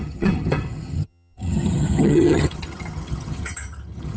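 An aluminium lid is set down on a cooking pot with a couple of clicks. After a brief dropout comes a watery bubbling of chicken and tomatoes cooking in oil and their juices, with a few sharp clicks near the end.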